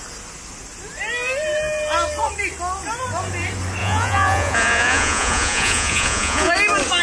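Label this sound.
voices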